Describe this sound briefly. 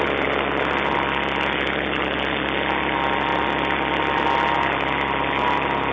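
IMT 542 tractor engine running steadily while the tractor pulls a mounted tillage implement through the soil, heard close up from the driver's seat.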